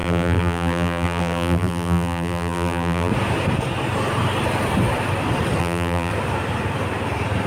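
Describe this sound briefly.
Motorbike engine and road noise heard from on the moving bike, with a low steady hum throughout.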